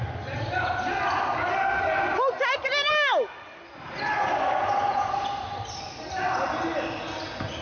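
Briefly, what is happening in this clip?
Indoor basketball game in a large gymnasium: the ball bouncing on the hardwood court and players and spectators talking and calling out, with an echo from the hall.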